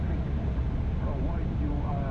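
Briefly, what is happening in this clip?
Steady low rumble of airflow and engines in a jet airliner's cockpit on final approach, with faint voices coming and going over it.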